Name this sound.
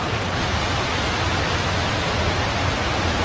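stream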